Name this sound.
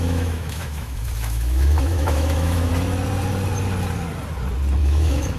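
bulldozer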